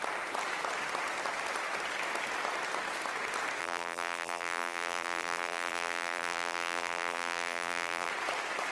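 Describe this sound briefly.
Audience applauding steadily, a dense even clapping that holds at the same level throughout.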